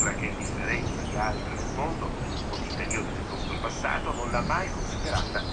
stromboli, ginostra - lonely radio
suddenly weve heard a lonely radio playing in the bush, no one around.